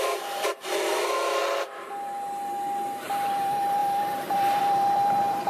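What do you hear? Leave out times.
Steam locomotive hissing loudly with escaping steam, with a steady tone that breaks at regular intervals.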